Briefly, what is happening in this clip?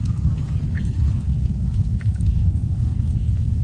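Water trickling and lapping with faint scattered ticks, over a low steady rumble.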